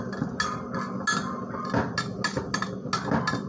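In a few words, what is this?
utensil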